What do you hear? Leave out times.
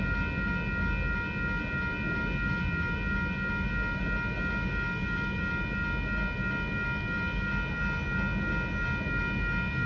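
Union Pacific freight train rolling past a grade crossing: a steady low rumble of cars on the rails, with several steady high ringing tones held over it and a few sharp clanks.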